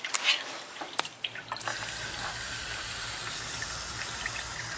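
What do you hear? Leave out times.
Water dripping off a wet evaporator coil, with scattered knocks and clicks of handling.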